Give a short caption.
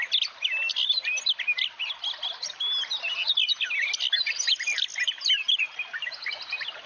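Dense chorus of wild songbirds, many overlapping chirps, twitters and trills.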